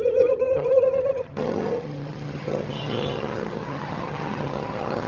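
A loud, held, wavering voice-like note cuts off suddenly about one and a half seconds in. After it comes the steady noise of city street traffic, with cars and motorcycles running.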